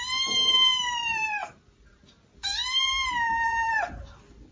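Black-and-white kitten meowing twice: two long, high meows of about a second and a half each, the pitch dipping slightly at the end of each.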